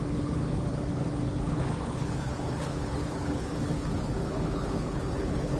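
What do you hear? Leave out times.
Steady electric hum and low rumble of Delhi Metro trains, heard from inside a carriage, with a constant drone at one pitch.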